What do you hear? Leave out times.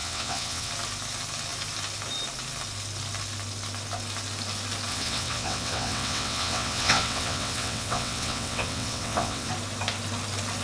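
Shrimp heads sizzling as they fry in hot oil in a coated wok, their fat rendering into the oil, while a wooden spatula stirs and scrapes them around the pan. Scattered sharp taps and pops.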